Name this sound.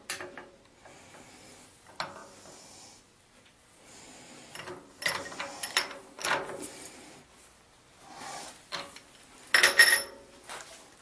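milling machine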